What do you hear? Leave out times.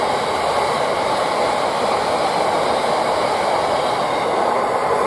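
Diesel-hauled freight train passing.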